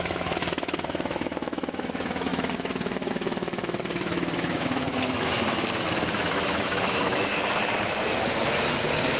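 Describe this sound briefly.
US Navy Black Hawk helicopter flying low overhead: steady, loud rotor and turbine noise.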